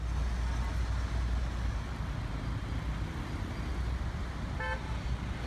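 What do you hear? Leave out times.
Outdoor urban background noise.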